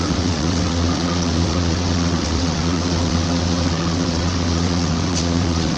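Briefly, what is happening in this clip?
Steady rain falling on a rooftop terrace, a constant hiss with a few faint sharp ticks, over a low steady hum.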